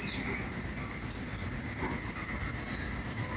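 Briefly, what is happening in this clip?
Cricket chirping in a faint, steady, high-pitched trill of fast even pulses.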